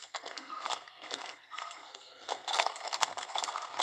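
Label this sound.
leaves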